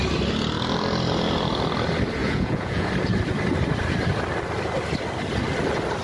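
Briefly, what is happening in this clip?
Street traffic close around a bicycle.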